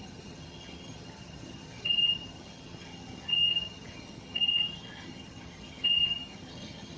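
Garland grill control panel beeping at each button press, five short high beeps about a second or so apart, as the grill is switched into its clean mode. A steady low hum runs underneath.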